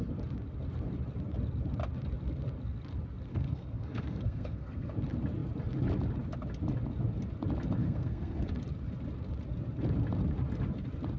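Car driving slowly over a rough, unpaved road, heard from inside the cabin: a continuous low rumble of the engine and tyres, with a few knocks and jolts from bumps, the sharpest about five and a half seconds in.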